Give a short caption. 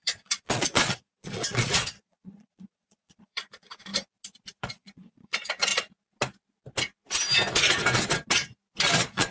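Steel parts being handled on a steel workbench: scattered clinks and knocks of metal on metal.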